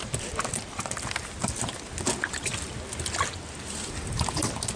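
Scattered, irregular knocks and clicks of a multi-hook hand line and caught snappers being handled against a wooden boat's side and deck, over a faint steady hiss.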